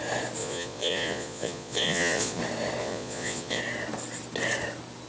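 Graphite pencil scratching on paper in short drawing strokes, close to the microphone, with about six sharp knocks spread through.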